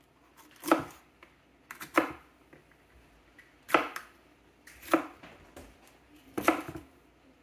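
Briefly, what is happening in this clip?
Chef's knife slicing banana peppers into rings on a wooden cutting board.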